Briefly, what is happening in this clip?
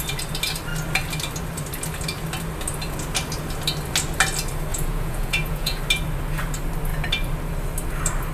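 Hot cooking oil crackling with many irregular small pops, over a steady low hum.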